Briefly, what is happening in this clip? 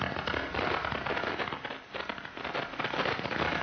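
Jupiter's radio emission picked up by a radio telescope and played as sound: a radio storm driven by Jupiter's interaction with its moon Io, heard as dense crackling short bursts like popcorn popping or a handful of pebbles thrown onto a tin roof. The crackle swells and thins in waves.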